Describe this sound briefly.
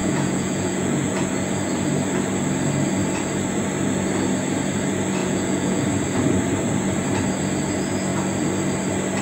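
Vegetables frying down in masala in a metal pan: a steady sizzling hiss over a low hum, with a metal spatula stirring now and then.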